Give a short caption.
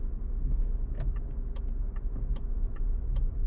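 Steady low rumble of a car's road and tyre noise while driving.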